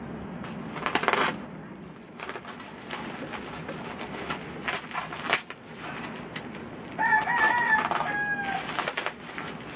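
Black plastic wrap crinkling and tearing as a shrink-wrapped parcel is cut open with a box cutter. A rooster crows once, a call of about a second and a half, around seven and a half seconds in.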